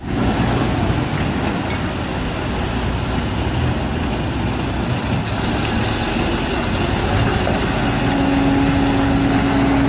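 Steady outdoor din of distant vehicle and machinery engines over a construction site, with a steady droning tone joining about eight seconds in.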